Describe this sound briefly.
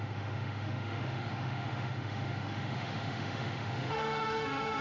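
A pair of EMD diesel freight locomotives (WDG4D and WDG4) running with a steady low engine hum.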